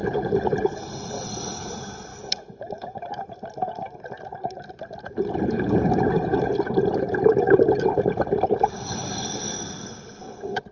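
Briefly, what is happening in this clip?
Scuba diver's slow breathing underwater.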